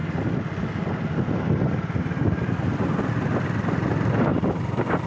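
Wind rushing over the microphone of a moving vehicle, with its engine running steadily underneath at cruising speed.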